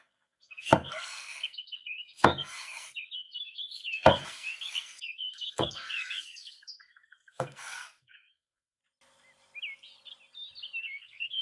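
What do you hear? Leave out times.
A cleaver chops through button mushrooms onto a wooden cutting board.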